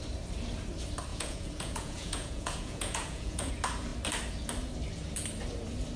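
Table tennis ball clicking back and forth off the table and the rubber-faced paddles in a steady forehand rally, about two to three hits a second.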